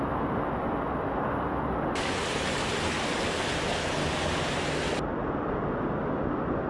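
Waterfall and whitewater rushing through a narrow rock gorge: a steady, loud rush. It turns brighter and hissier for about three seconds in the middle.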